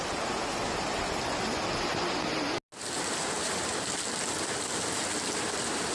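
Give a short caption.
Monsoon rain pouring steadily on trees.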